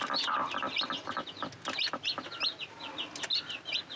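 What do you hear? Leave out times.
Chicks peeping rapidly and continuously in short, high notes.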